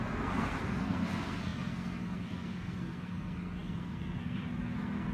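Steady low background hum and rumble, with no clear speech or knocks.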